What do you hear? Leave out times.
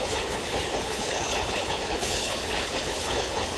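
Electric local train running away down the line, its wheels clicking over the rail joints, the sound slowly fading as it recedes.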